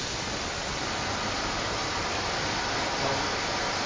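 Electric mixer grinder starting suddenly and running steadily, its steel jar grinding roasted urad dal, coriander seeds, cumin, dry red chillies, mint and drumstick leaves into a coarse powder.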